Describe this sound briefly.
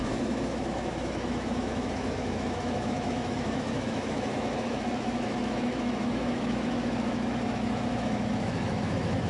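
2020 Detroit Diesel DD16 inline-six diesel running steadily on a test run.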